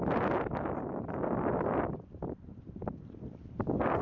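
Wind buffeting the microphone in gusts, a loud rumbling rush for the first two seconds that eases off and then returns near the end.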